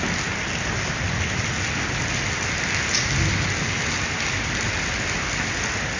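Rain falling steadily, an even hiss with a few faint drops ticking.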